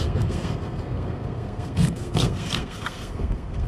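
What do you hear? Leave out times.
Knife cutting a mackerel into steaks: the blade saws through flesh and backbone, with a handful of sharp knocks as it comes down on the cutting board.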